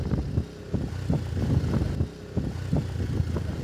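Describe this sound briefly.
Steady hum of a slow-moving vehicle's engine. Over it.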